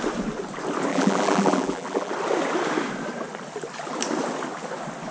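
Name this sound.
wading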